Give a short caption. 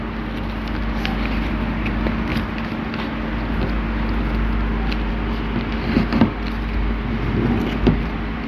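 Orange paper being folded and creased by hand, with soft rustles and a few short crinkles.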